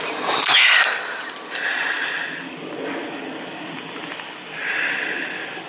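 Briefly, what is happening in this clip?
A woman whispering in short breathy phrases, too soft for the words to be made out.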